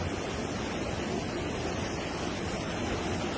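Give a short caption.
Muddy flash-flood water rushing down a street in a fast torrent, a loud, steady rush of water that sweeps cars along.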